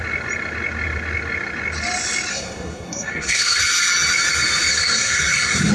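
Small electric motors of a Huina radio-controlled excavator whining as the boom and arm move, pausing briefly past the middle and then starting up again louder.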